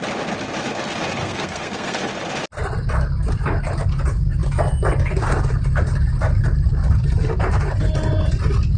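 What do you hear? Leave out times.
Heavy rain pelting a moving car, a dense steady hiss.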